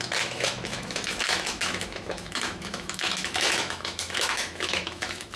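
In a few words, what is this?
plastic bag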